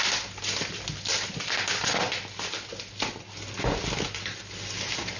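Packaging crinkling and rustling as it is pulled open and handled, in dense, irregular crackles that die away near the end.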